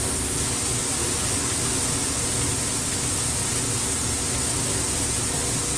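Hamburger patties and chopped onions sizzling on a hot flat-top griddle, a steady even hiss with a low hum beneath.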